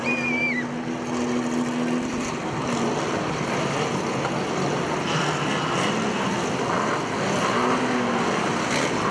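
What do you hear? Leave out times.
Engines of old pre-1975 banger racing cars running on a shale track, with a steady low drone in the first part.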